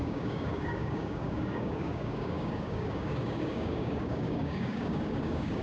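A steady low rumble of noise with no distinct events.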